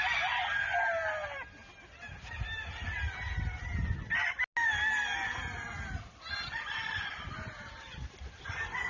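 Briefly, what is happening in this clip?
Many gamefowl roosters crowing, their calls overlapping and following one another almost without a break, with some clucking.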